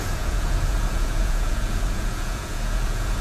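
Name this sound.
paper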